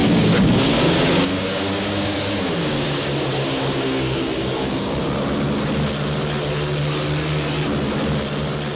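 Engine revving: loud at first, then its pitch rises and falls before it holds a steady note and fades out near the end.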